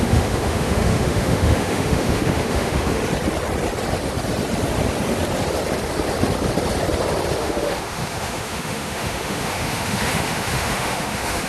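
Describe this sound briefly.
Whitewater of a small waterfall rushing steadily through a narrow rock chute into a pool.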